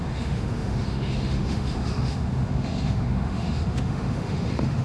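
Parakeets chirping repeatedly with short high calls, over a low steady rumble.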